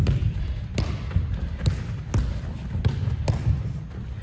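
Soccer ball being kicked and received on artificial turf during a passing drill, mixed with quick running footsteps: about seven sharp thumps at uneven half- to one-second intervals.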